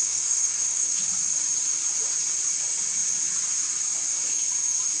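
Water spraying steadily from a handheld shower head onto a wet dog in a bathtub.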